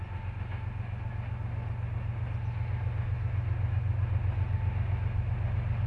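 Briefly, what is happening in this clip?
GE TE33AC diesel locomotive's GEVO12 V12 engine working under load as it hauls a freight train up a grade, its low pulsing drone growing louder as it approaches.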